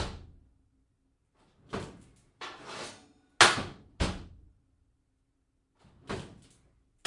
Putting a metal sheet in the oven (and then pulling it out). Oven door opens and closes, then some buttons on the oven are pressed.